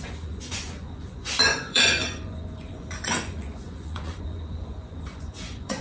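Dishes and cookware clattering: two sharp clinks close together about one and a half seconds in, then a lighter one, with smaller knocks around them.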